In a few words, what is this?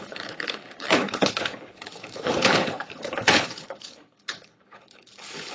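plastic packaging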